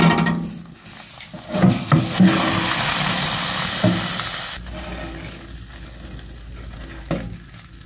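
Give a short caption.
Cauliflower bake sizzling in a hot metal baking tray as it is handled in a wood stove's oven.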